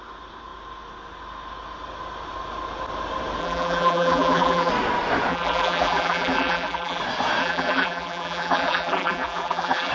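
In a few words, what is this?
train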